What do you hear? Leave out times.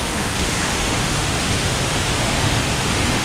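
Steady rush of a rainforest waterfall and creek, an even noise throughout.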